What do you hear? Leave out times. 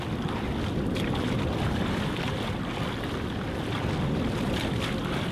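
Wind buffeting the microphone over a choppy sea, with waves splashing, making a steady rushing noise.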